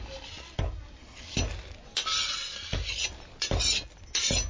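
A steel ladle clinking and scraping against a metal wok in a run of sharp, irregular knocks, as puffed gond (edible gum) is scooped out of hot oil.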